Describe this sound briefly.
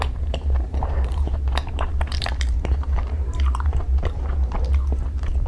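Close-miked chewing and biting of tandoori chicken: many short wet mouth clicks, with the roasted chicken pulled apart by hand in the later part.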